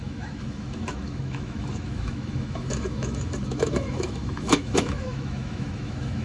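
Clicks and knocks of a plastic vegetable chopper's bowl and lid being handled and fitted together, over a steady low hum that cuts off suddenly near the end.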